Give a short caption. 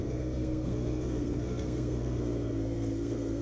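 Two-stroke enduro dirt bike engine (Husqvarna TE) running along a trail, its pitch rising and falling again and again as the throttle is opened and rolled off.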